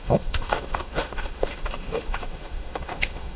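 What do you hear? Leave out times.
Close-up sounds of a person eating Chapagetti black bean instant noodles: chewing with many short, irregular mouth clicks.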